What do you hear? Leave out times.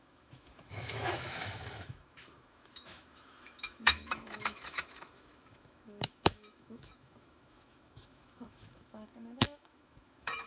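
Metal parts of a John Deere 310D reverser clutch pack being handled and seated by hand in the cast housing.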